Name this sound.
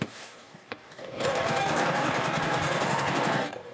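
sewing machine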